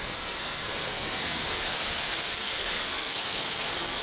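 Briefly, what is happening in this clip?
Steady rush of sea waves breaking on the rocks of a jetty, with wind on the microphone.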